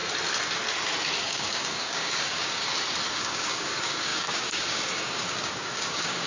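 HO-scale model train running on its track: a faint steady rolling hiss with scattered light clicks, and two sharper ticks about four and a half seconds in.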